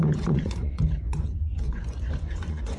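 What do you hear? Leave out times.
Wire whisk beating thick cake batter in a ceramic bowl: a fast, continuous run of clicking and scraping as the wires hit the bowl.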